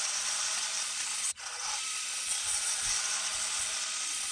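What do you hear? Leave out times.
A drill press boring into plywood with a Forstner bit.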